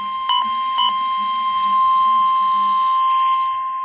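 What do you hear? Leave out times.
NOAA Weather Radio warning alarm tone, a steady 1050 Hz tone, from the speaker of a Midland WR-100 weather alert radio, sounding as part of the required weekly test.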